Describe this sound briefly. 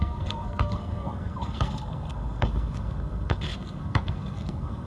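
Basketball dribbled on a paved outdoor court.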